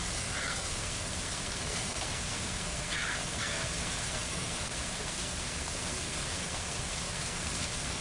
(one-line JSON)
{"title": "West Point Grey Academy, Vancouver, BC, Canada - Rivière atmosphérique", "date": "2022-01-12 11:58:00", "description": "Une pluie constante consume les dernières traces de glace, résidu d'un Noël anormalement blanc.", "latitude": "49.27", "longitude": "-123.20", "altitude": "59", "timezone": "America/Vancouver"}